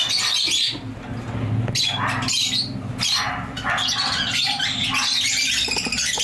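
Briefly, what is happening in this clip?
A flock of African lovebirds chattering and squawking in a run of harsh, high, overlapping calls with brief lulls.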